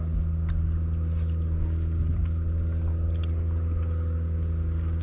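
Steady low mechanical hum, with a few faint clicks now and then.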